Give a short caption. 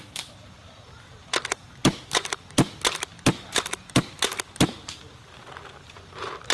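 Sanchez Machine SM1 pump paintball marker with CCM internals firing repeatedly.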